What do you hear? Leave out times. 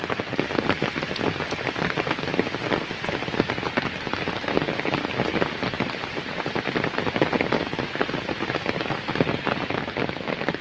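Heavy rain falling steadily on flooded ground and trees: an even, dense hiss of countless drops with fine close splashes, unchanging throughout.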